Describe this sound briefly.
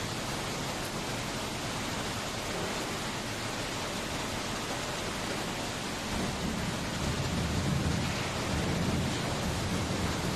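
Steady hiss and rattle of a scrap aluminium can processing line, with conveyors running and crushed cans clattering.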